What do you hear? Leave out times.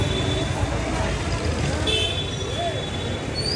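Busy street noise: a steady rumble of motorbikes and traffic under a crowd of scattered voices.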